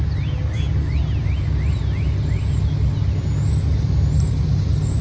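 Low, steady rumble of an approaching train's diesel locomotives, growing slowly louder, with faint high chirps repeating about twice a second.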